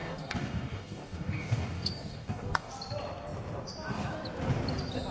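Basketball gym after the final whistle: indistinct chatter of players and people courtside, with a ball bouncing and a few sharp knocks.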